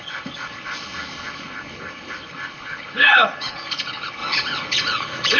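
A dog's squeaky toy squeezed to draw a Rottweiler's attention: one loud squeak about two and a half seconds in, then a run of quick high chirping squeaks, and another loud squeak near the end.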